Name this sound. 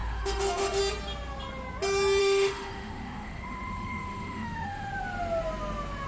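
siren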